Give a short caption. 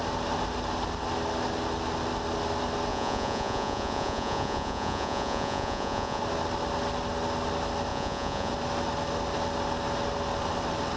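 Single-engine Cessna's piston engine and propeller running at a steady pitch in flight, heard from inside the cabin with a constant rush of airflow.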